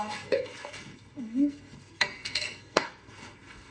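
Kitchen tableware clinking: two sharp clinks of dishes and cutlery, about two seconds in and again near three seconds, with brief voice sounds in the first half.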